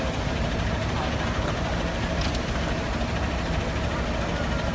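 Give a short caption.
Coach bus engine idling close by: a steady low rumble with a constant hum, unchanging throughout.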